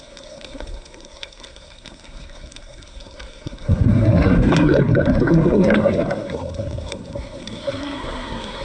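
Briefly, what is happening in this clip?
Scuba diver's regulator breathing heard underwater.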